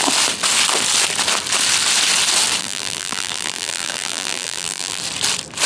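Plastic bubble wrap crinkling and rustling as it is handled and unfolded, with many small crackles.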